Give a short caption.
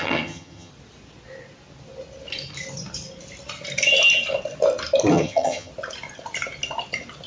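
Coconut water poured from a freshly opened tender coconut into a steel tumbler, trickling and dripping, its pitch rising slightly as the tumbler fills. It is preceded by a few sharp knocks of the coconut and steel tumbler being handled on a table.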